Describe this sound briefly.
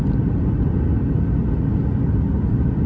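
Steady cabin rumble of a Boeing 737 MAX 9 heard from an economy window seat: engine and airflow noise with a low steady hum.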